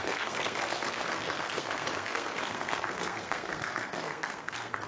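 Audience applauding: dense clapping from a roomful of people, easing off near the end.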